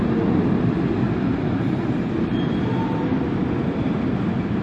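Container freight train rolling past, with the steady running noise of its wagons' wheels on the rails.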